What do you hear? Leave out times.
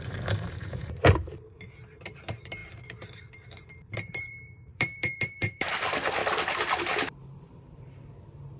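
Water running steadily, broken by abrupt cuts.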